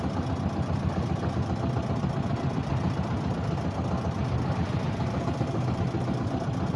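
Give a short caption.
A small fishing boat's engine runs at a steady, unchanging speed, heard from on board as the boat moves along.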